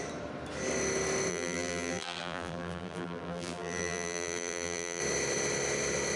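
Drill press spindle running with a steady whine in two spells, drilling into a crankshaft counterweight to take off weight for balancing. A single sharp metallic knock comes just after one and a half seconds in, between the spells.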